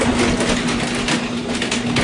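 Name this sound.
garage door opener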